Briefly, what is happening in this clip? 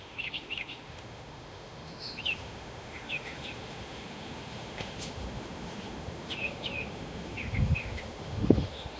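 Small birds chirping and calling intermittently in short, high chirps, over a faint steady outdoor background.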